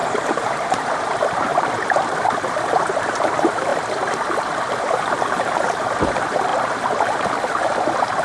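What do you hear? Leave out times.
Shallow stream sliding in a thin sheet down a sloping rock slab: a steady babble of running water, with many small splashes.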